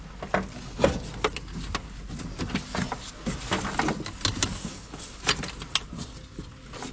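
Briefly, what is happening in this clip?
Irregular clicks, taps and light clatter of hands and tools working on a vehicle while a fuel hose is routed.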